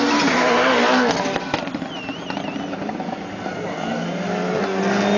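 Autocross race cars' engines running hard on a loose dirt track, louder about half a second in as a car passes, with engine notes rising and falling through the rest.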